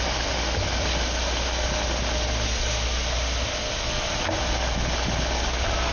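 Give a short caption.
Stir-frying in a wok over a high-powered gas wok burner: a steady hiss of flame and sizzling food.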